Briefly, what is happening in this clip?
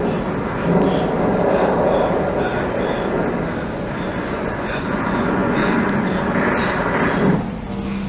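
Soundtrack of a dance film.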